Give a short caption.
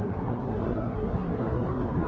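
Steady road noise of a car driving at highway speed: tyre and wind noise with engine hum, mostly low-pitched and unbroken.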